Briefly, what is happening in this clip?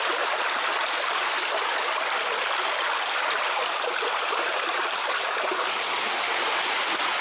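Water of the Bigar karst spring flowing over stones in a shallow stream: a steady rushing.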